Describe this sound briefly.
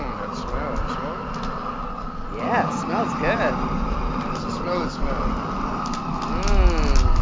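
A hand-held propane torch runs steadily as its flame is played over chiles on a grill grate to blister them.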